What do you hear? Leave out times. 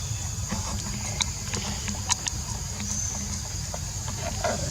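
Outdoor ambience: a steady high-pitched insect buzz over a low rumble.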